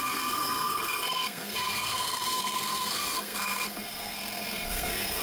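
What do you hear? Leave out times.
Long-shank die grinder running at high speed with a steady whine as it grinds the aluminium walls of an RB26 cylinder head's exhaust port.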